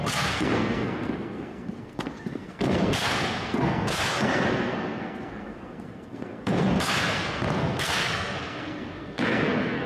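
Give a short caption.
Rifle drill by an honour guard of soldiers.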